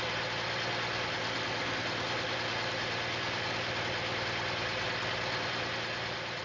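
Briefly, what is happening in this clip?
Light limited super stock pulling tractor's turbocharged diesel engine running steadily while hooked to the sled.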